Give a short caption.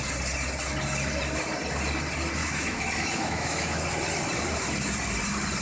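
Dense, steady chatter of a huge flock of small birds overhead.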